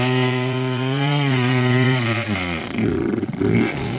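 Trail bike engine revving hard at a high, steady pitch as it climbs a steep muddy slope. About two and a half seconds in, the revs sag and then waver up and down as the bike bogs and struggles to make the hill.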